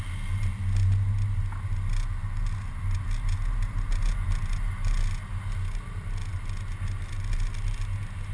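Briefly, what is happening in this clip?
Low, steady rumble of a city bus driving in traffic, picked up through a camera mounted on the outside front of the bus.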